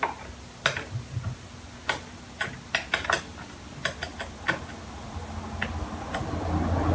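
Irregular light clicks and taps, a dozen or more at uneven intervals, from small parts being handled inside the car. A low rumble builds up over the last couple of seconds.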